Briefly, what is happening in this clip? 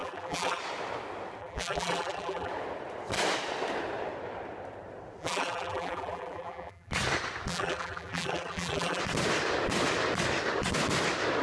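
Aerial fireworks going off: a steady series of sharp bangs from shells bursting overhead, with stretches of hiss between them.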